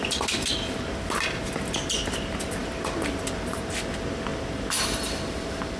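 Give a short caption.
Tennis rally on an outdoor hard court: sharp pops of the racket strings striking the ball and the ball bouncing on the court, with the scuffs of tennis shoes as a player runs in and back. Under it runs a faint steady hum.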